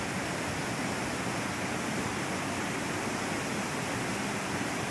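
Mountain stream rushing and splashing over boulders in small cascades, a loud steady rush of water.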